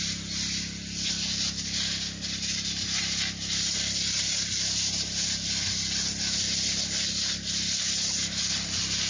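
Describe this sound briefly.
Hose-fed orchard spray gun hissing steadily as it sends a fine mist into the apple trees, with a steady low hum underneath.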